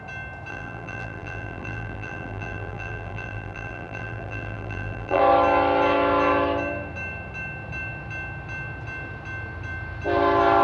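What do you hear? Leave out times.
Grade-crossing bell ringing steadily, while the rumble of an approaching BNSF freight train grows louder.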